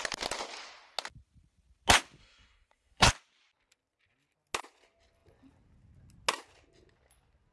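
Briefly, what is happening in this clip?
Semi-automatic pistols firing at an outdoor range: several shooters at once in rapid, overlapping strings of shots that echo.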